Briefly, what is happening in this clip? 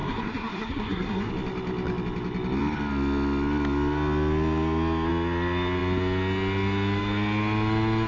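Simson moped's single-cylinder two-stroke engine under way.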